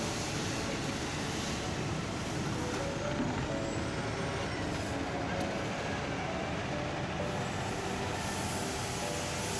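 Truck-mounted street sweeper running as it drives over milled asphalt: its engine and sweeping gear give a steady, dense mechanical noise.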